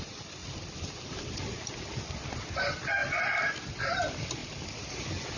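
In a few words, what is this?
rooster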